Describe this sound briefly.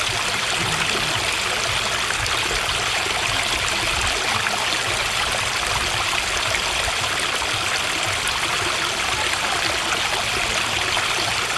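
Shallow stream running over a low rocky step, a steady splashing babble of water that stays even throughout.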